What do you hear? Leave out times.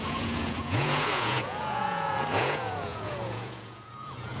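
Monster truck engine revving hard, its pitch climbing and dropping several times.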